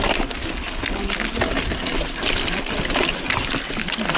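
Mountain bike rolling over rough ground: irregular clicks and rattles over a steady hiss of tyres and wind.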